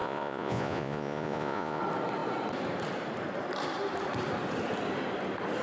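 Table tennis ball being served and rallied, a few sharp clicks of the celluloid ball off bats and table, over a steady babble of voices and other games in a large sports hall.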